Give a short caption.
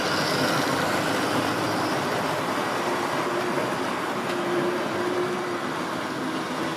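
Model railway trains running on the layout.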